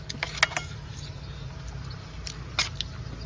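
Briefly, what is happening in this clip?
Scattered small clicks and taps of eating by hand, with a metal spoon working in a small steel sauce cup, over a steady low rumble.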